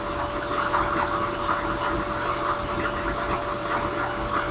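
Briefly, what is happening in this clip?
Drill press spinning a sanding drum, a steady motor hum with a constant whine, and the rasp of briar wood held against the abrasive sleeve while a pipe bowl is shaped.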